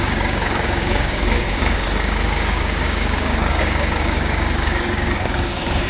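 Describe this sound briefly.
Forklift engine running steadily as the forklift drives off with a load on its forks.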